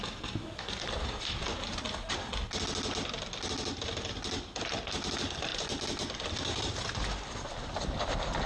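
Paintball markers firing in several rapid strings of shots, the densest bursts starting about two and a half seconds in and again around the middle.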